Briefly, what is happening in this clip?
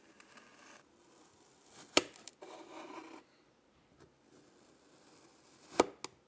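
Kinetic sand being scraped and rubbed with plastic toy tools.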